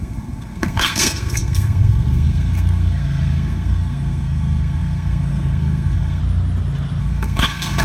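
Baseball bat striking a pitched ball, two sharp cracks about six and a half seconds apart, the second followed by a fainter knock. A low steady engine-like hum sets in under them after the first hit.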